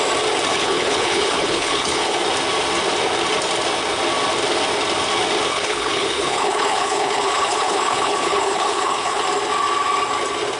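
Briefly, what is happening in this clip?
Electric coffee grinder running.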